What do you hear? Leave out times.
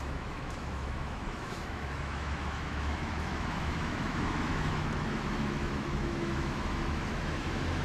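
A 2009 New Flyer D40LFR transit bus under way, heard from on board.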